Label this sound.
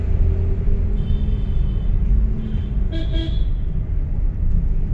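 traffic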